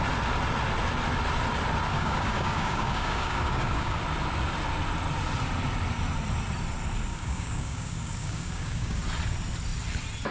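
Ram pickup truck driving on the road, heard from inside the cab: a steady rumble of engine and tyre noise. The sound changes abruptly about ten seconds in.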